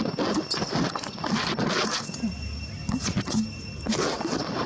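Irregular rustling and crackling as macaques shift and move about in dry grass and fallen leaves, with a faint steady high-pitched tone in the background.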